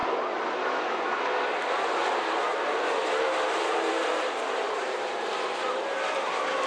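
A pack of dirt late model race cars running laps with V8 engines at speed, their engine notes overlapping and rising and falling in pitch.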